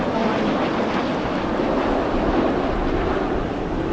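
Jet noise from a formation of BAE Systems Hawk jets, their Adour turbofans making a steady rushing roar as they fly past.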